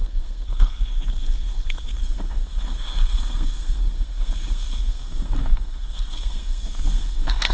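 Steady low rumble of wind and handling noise on a body-worn GoPro's microphone, with grass and reeds rustling and brushing past while walking through them.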